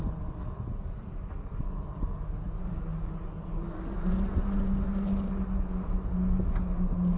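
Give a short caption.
Electric bike in motion: a steady motor hum that steps up and down in pitch as speed changes, over low rumble from wind on the microphone and tyres on a concrete path.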